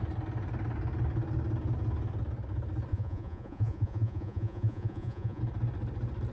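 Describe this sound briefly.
Engine of a farm vehicle running steadily as it hauls a trailer loaded with sorghum fodder, heard from on top of the load.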